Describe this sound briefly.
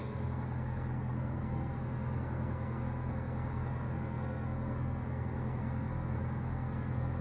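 Fire engine idling steadily with a low, even hum.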